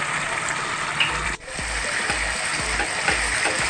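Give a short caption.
Thick spice-and-tomato masala gravy sizzling and bubbling in a wok as it fries down.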